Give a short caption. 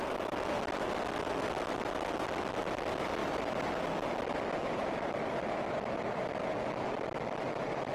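Honda motorcycle engine running at steady road speed on the move, its engine note holding fairly even.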